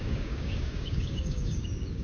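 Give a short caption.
Birds chirping and calling in scattered short trills over a steady low wash of lake water.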